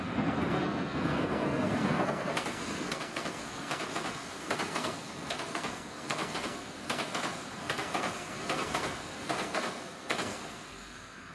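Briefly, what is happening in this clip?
Electric commuter train crossing a steel girder railway bridge.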